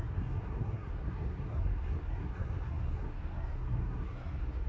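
Steady low rumble of road and engine noise inside a car's cabin at motorway speed.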